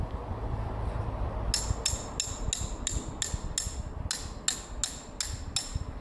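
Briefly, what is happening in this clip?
Hammer driving tent pegs into the ground.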